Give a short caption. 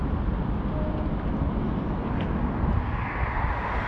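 Road traffic running past on a bridge, with wind buffeting the microphone.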